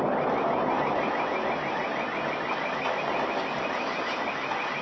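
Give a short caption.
Rolling thunder rumbling and slowly dying away after a strike.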